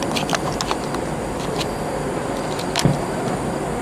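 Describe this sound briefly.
Distant aerial firework shells bursting.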